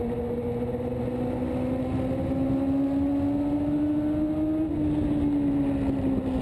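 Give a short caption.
Race car engine heard from onboard, running hard through laps of a short oval.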